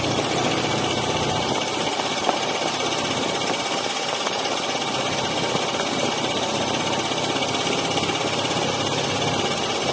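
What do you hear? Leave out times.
Dnepr MT9 sidecar motorcycle's flat-twin engine running steadily as the bike is ridden.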